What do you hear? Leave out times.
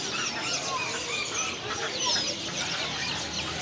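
Many caged birds chirping and calling at once, a dense chorus of short overlapping chirps.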